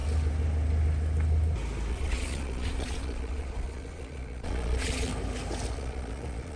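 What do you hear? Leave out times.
A car's tyre rolling slowly over plastic bags of water beads on asphalt, with the engine's low rumble under a few sharp crackles and crunches as the bags split and the beads are crushed.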